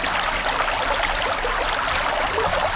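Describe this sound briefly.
Running water of a small forest brook, a steady rushing and gurgling. It is made of several takes.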